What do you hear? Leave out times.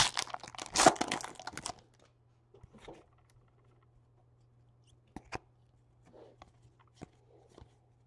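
Trading-card packaging being torn open and crinkled by hand.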